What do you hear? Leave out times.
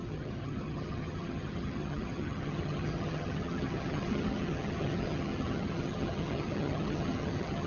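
Rush of wind and road rumble from a scooter riding at about 50 km/h through a road tunnel: a steady low noise that grows gradually louder.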